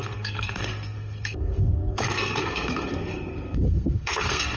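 Golf discs striking the heavy-duty steel chains of a Black Hole Pro practice disc golf basket: the chains are still jangling from a catch at the start, then two more discs hit them, about two seconds in and just past four seconds, each time a sudden clash of chains that rattles and settles.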